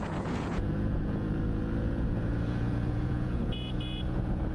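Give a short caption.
Motorcycle engine running steadily at riding speed, with wind and road noise.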